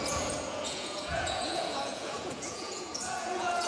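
Court sound of a live basketball game in a large hall: a basketball dribbled on the hardwood floor, with faint voices from the stands.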